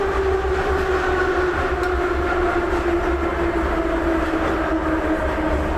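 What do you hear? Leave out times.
Metro train slowing into a station, heard from inside the car: a steady low rumble with a motor whine that falls slowly in pitch as the train decelerates.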